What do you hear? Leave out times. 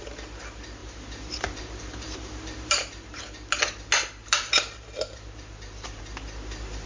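A spoon clinking and scraping against a glass bowl in irregular taps while whipped cream is scooped out and dolloped, over a low steady hum.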